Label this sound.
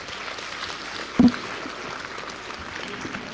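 applause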